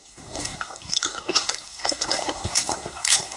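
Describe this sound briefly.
Close-miked eating sounds: chewing and biting on shrimp and chicken wings, heard as an irregular string of short clicks and smacks.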